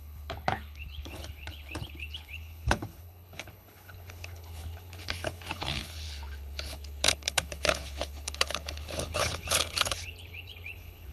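Scraping, rustling and irregular clicks and knocks as fingers work a small debris-clogged fine mesh screen out of a plastic rain-gutter downspout outlet, over a steady low rumble.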